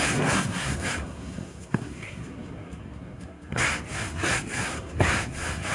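Wooden rolling pin rolling out tart dough on a floured wooden board: repeated rubbing strokes, a pause of a couple of seconds in the middle with a single light tick, then more strokes.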